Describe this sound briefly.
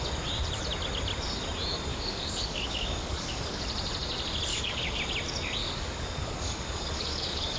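Outdoor ambience of birds chirping and trilling in short, scattered calls over a thin steady insect hum, with a low rumble of wind that swells a couple of times.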